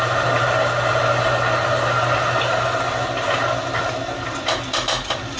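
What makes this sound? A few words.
coffee grinder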